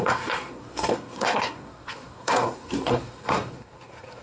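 Leather knife roll full of knives being unrolled and handled on a wooden butcher block, giving a string of short, sharp, irregular knocks and taps that cluster early and thin out after about three and a half seconds.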